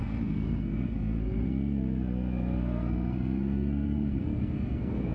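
Motorcycle engine heard close up from an onboard mount, pulling away at low speed: its pitch climbs slowly for a few seconds, levels off, then starts to rise again near the end.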